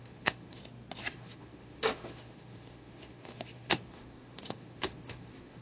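A stack of Panini Mosaic football trading cards being thumbed through by hand. Each card slides off the stack with a faint sharp flick, at irregular intervals of roughly one a second.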